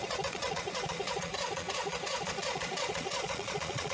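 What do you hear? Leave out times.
Honeywell (Generac-built) home standby generator engine started in manual mode.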